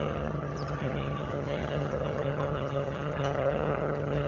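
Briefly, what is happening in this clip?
Outdoor race-venue ambience: a loudspeaker announcer's voice and crowd noise over a steady low rumble, with a few short knocks.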